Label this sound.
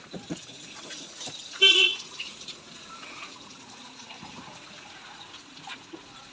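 diesel engine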